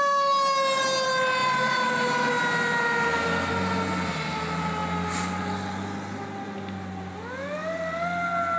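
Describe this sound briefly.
Fire engine pulling out of its station bay: its engine runs steadily.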